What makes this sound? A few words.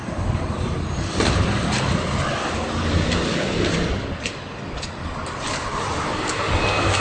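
vehicle engine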